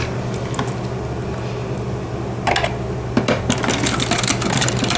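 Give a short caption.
Irregular small clicks, taps and light rattles of a screwdriver turning out screws and handling the plastic bottom case of a laptop.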